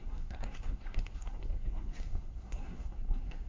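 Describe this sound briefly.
A person chewing and biting food, with many short irregular clicks from the mouth.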